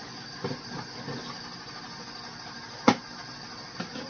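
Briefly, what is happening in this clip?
Electric food processor motor running with its shredding disc as zucchini is pushed down the feed tube, with sharp knocks and clatters of the pieces hitting the spinning disc.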